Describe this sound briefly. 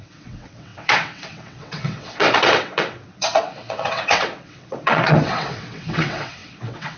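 Kitchen handling sounds.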